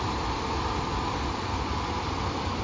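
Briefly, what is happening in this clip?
Doon Express passenger train pulling slowly into the platform: a steady rumble of wheels on rail.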